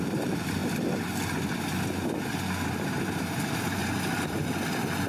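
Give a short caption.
Kubota DC70 Plus rice combine harvester running steadily while it cuts, its diesel engine and harvesting machinery making a continuous mechanical din.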